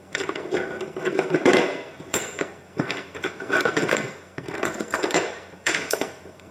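Irregular clicks, taps and crinkly rustling as a replacement iPhone screen and its plastic packaging tray are handled, starting about half a second in and stopping shortly before the end, loudest around one and a half seconds in.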